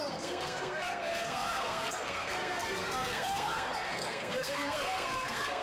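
Basketball dribbled on a hardwood gym floor, short bounces heard over the steady, indistinct chatter of spectators in a large gymnasium.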